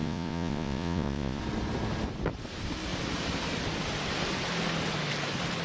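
Outboard motor running steadily with the boat underway at speed, under a heavy rush of wind on the microphone and water along the hull. The motor's hum fades back about two seconds in, with a brief knock at that moment.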